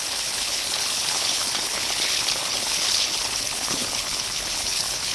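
Flour-battered pork cutlet deep-frying in hot oil in a wok: a steady crackling sizzle.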